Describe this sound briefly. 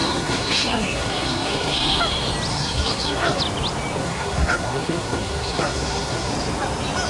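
Geese honking across a marsh, with many small birds chirping and trilling throughout.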